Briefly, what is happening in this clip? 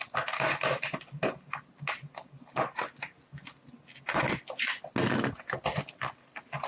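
A box of hockey cards and its packs being opened by hand: intermittent crinkling and tearing of wrappers and cardboard, with light clicks of cards being handled and short pauses between bursts.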